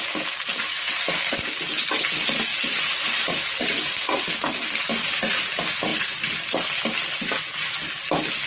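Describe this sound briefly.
Ginger strips sizzling in hot oil in a stainless steel wok while a metal utensil stirs them, scraping and tapping against the pan.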